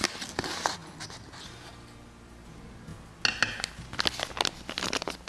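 A metal spoon clinking and tapping against the plastic food-processor bowl while baking powder is spooned in: a few light clicks near the start, then a quick run of sharp taps in the second half.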